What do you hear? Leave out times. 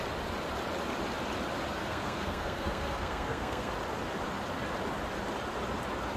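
Creek water rushing steadily over rocks.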